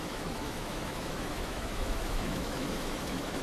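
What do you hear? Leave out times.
Heavy rain on a moving car, heard from inside the cabin: a steady hiss of rain beating on the roof and windscreen, mixed with the noise of tyres on the flooded road. A deeper rumble swells a few times.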